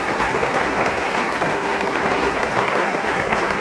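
Audience in a hall applauding, a steady dense clapping.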